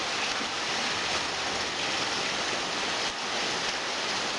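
Heavy rain mixed with hail pouring down in a storm, a steady dense hiss.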